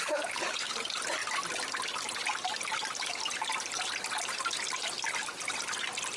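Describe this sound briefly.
Small garden water feature trickling and splashing steadily into a pond, a continuous patter of fine drops.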